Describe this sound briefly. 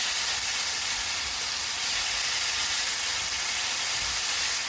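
Julienned burdock root and carrot sizzling in a frying pan as they are stir-fried.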